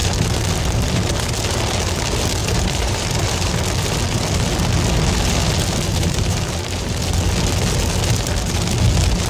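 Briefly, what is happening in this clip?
Rain on a moving car, heard from inside the cabin: a steady hiss of rain and wet tyres over a low road and engine rumble.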